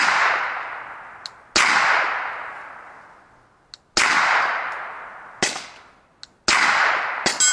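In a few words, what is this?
pistol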